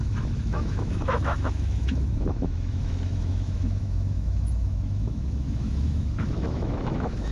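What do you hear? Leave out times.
Off-road rock-crawling buggy's engine running as it climbs a steep slickrock ledge, with scattered sharp knocks throughout. A steady low rumble of wind on the microphone lies under it all.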